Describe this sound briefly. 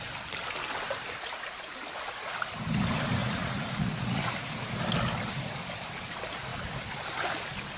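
Rolling thunder rumbling several times over a steady rain hiss.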